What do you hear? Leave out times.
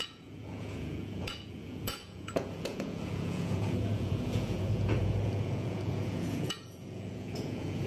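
Hammer striking steel in irregular sharp blows, some in quick pairs, while a motorcycle crankshaft's flywheel halves and connecting rod are driven together on a steel jig. A steady low hum runs underneath.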